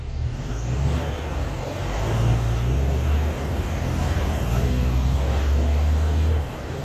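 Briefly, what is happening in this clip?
Kenworth dump truck's diesel engine pulling through town, its low note dropping and picking up again several times as it changes gears.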